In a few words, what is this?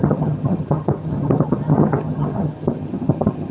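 fireworks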